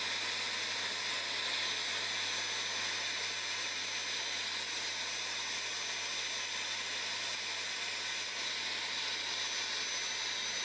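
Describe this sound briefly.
Electric vacuum pump running steadily.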